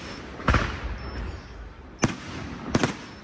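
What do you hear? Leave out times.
Aerial firework shells bursting in a display.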